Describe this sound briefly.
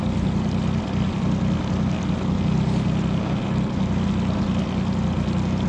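A 40 hp outboard motor running steadily at slow trolling speed, a constant low hum.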